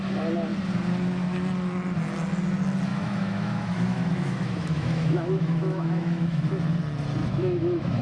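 Engines of several stock hatchback autograss cars racing together on a dirt track, a steady mixed engine note held at high revs.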